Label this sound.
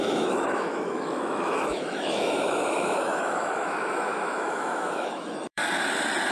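karaoke microphone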